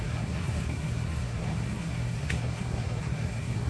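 Steady low rumble of a car's engine and road noise heard from inside the cabin, with one light click midway.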